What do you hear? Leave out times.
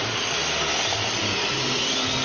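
Electric RC drift cars running on a track: high motor whines that rise and fall with the throttle, over a steady hiss.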